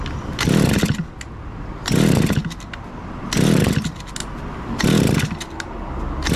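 Kawasaki TF22 engine pump's small two-stroke engine running unevenly. Its revs surge up and fall back five times, about once every second and a half, hunting instead of settling to a steady idle, with the carburettor's screw set to one turn out. The owner judges that it still isn't right.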